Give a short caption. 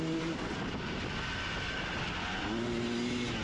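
Two-stroke dirt bike engine, heard from on the bike, revving hard and falling off over and over as the rider accelerates, shifts and backs off through the track, its pitch climbing and dropping many times.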